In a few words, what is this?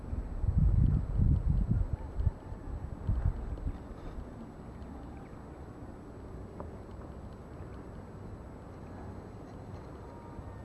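wind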